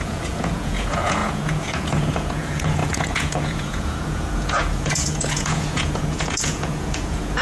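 White cockatoos' beaks and feet clicking and tapping irregularly on the window ledge, with a louder rasping burst near the end.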